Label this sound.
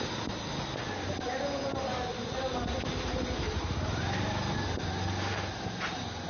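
footsteps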